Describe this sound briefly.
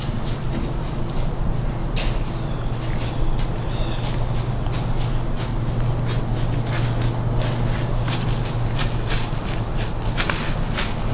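Steady high-pitched insect chorus of woodland crickets, unbroken throughout, with scattered soft clicks and leaf rustles and a low hum underneath.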